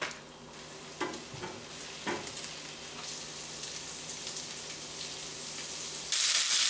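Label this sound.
frying eggs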